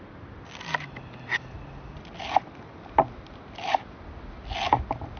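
Large kitchen knife cutting through fresh greens onto a wooden chopping board, about six slow strokes, each a short slicing scrape ending in a crisp tap.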